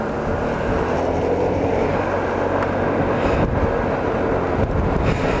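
Yamaha X-City 250 scooter's single-cylinder engine running at a steady cruising pitch while riding, under a steady hiss of wind and tyres on the wet road.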